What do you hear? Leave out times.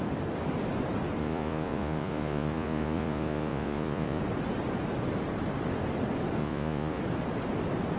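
Steady sleep-aid noise: a constant, even hiss weighted toward the low and middle range, unchanging throughout.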